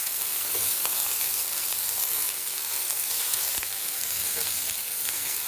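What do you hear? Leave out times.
Chopped onions with ginger-garlic paste sizzling in hot oil in a non-stick kadai as they are stirred, a steady frying hiss.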